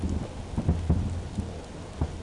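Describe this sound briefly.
Heavy rain drumming on a car roof, a dense patter of sharp ticks.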